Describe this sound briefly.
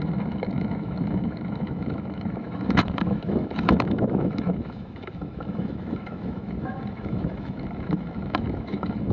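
Bicycle ridden over dirt woodland trails: a steady rumble of tyres on the ground and wind on the action camera's microphone, with a few sharp knocks and rattles from the bike over bumps.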